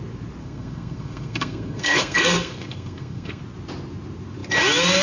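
Power drill boring a small pilot hole into a wooden board: a short burst of the motor spinning up about two seconds in, then near the end the drill spins up and runs steadily.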